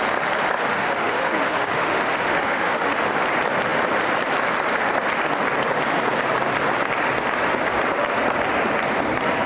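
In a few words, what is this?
applause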